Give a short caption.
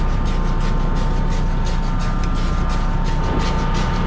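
Fishing boat's engine running steadily with wind and water noise.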